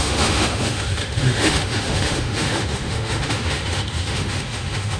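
A plastic sack rustling and crinkling as it is handled and garden soil is tipped out of it onto the ground, over a low steady rumble.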